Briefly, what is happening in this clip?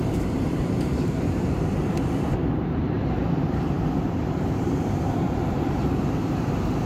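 A jet airliner in flight, heard from inside the cabin: a loud, steady, deep rumble of engine and airflow noise.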